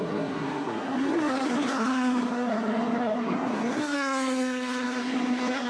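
Cosworth DFV 3.0-litre V8 racing engine of a Ligier JS2 running at speed as the car goes past on track. Its note drops in pitch about a second in and again near the middle.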